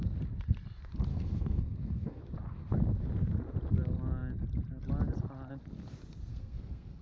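Wind buffeting the microphone with a steady low rumble. A man's voice is heard briefly a few times around the middle.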